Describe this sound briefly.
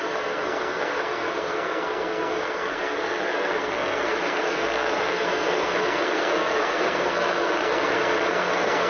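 Vintage tractor engine running, heard from on the tractor close to its upright exhaust stack.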